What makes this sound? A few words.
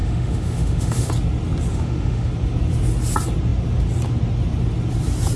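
paper cards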